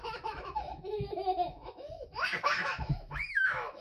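Young child laughing in short bursts, with a high-pitched squeal about three and a half seconds in.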